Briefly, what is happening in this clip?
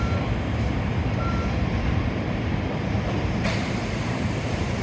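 Stationary 373 series electric train idling at the platform with a steady low hum.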